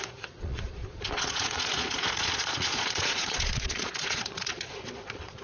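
Foil-wrapped trading card packs crinkling and rustling as hands shift them around in a cardboard display box, with many light clicks and taps.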